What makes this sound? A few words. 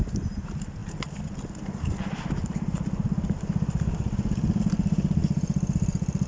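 engine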